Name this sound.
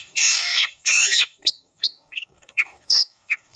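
shrike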